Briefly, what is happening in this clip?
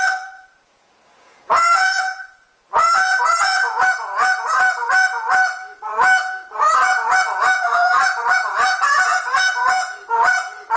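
Goose call (a Super Mag short-reed call) blown in a calling routine. It opens with three separate drawn-out honks.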